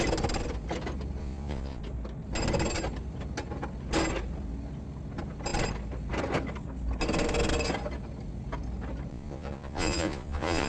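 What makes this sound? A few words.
hydraulic breaker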